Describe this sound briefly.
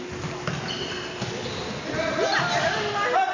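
Basketball bouncing on a hardwood gym floor during play, with repeated short thumps and players' footsteps, echoing in the large hall.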